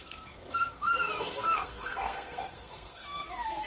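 A dog whimpering: several short, high whines that rise and fall in pitch. The loudest come about a second and one and a half seconds in, and a falling whine comes near the end.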